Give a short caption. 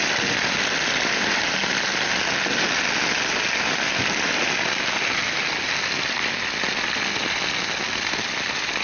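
Glazed chicken drumsticks sizzling in oil in a grill pan over a gas burner.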